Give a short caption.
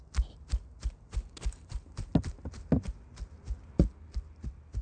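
A metal-tined garden rake scratching and raking through dry grass mulch.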